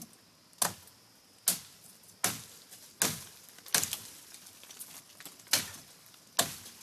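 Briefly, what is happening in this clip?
Repeated sharp blows of a hand tool striking wood.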